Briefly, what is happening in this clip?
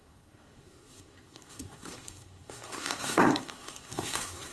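Handling noise from small plastic figurines and keychains being picked up and turned in the hands: crinkling and rustling in two spells.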